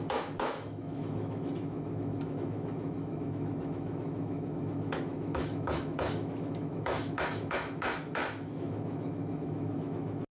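Hammer driving 3/4-inch nails through a metal frame rest into the wooden end board of a beehive box. About four quick blows come at the start, then after a pause of about four seconds a longer run of about ten blows, roughly three a second. A steady low hum runs underneath, and the sound cuts off abruptly just before the end.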